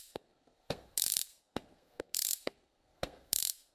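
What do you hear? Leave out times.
Handheld stun gun (taser) crackling in short zaps, fired in a rough rhythm like a beat, about nine bursts with small clicks between them.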